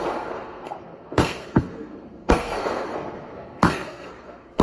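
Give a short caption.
Aerial fireworks bursting overhead.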